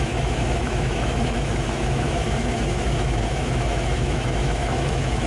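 Budae-jjigae (army stew) with sausages and fish cake boiling in a pan, a steady bubbling simmer as it is reheated. It cuts off abruptly just before the end.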